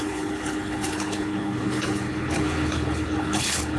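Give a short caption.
Juki industrial sewing machine running: a steady motor hum.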